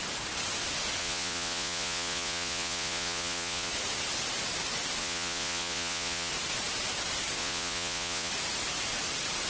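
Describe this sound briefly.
Loud, steady hiss like static or white noise, brightest in the treble, with no clicks, tones or changes.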